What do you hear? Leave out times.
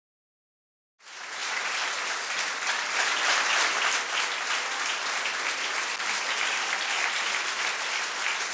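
Audience applauding.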